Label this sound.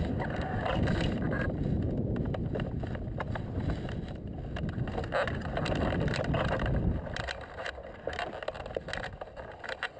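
wind noise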